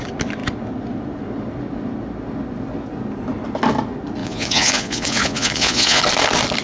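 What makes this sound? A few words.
card pack wrapper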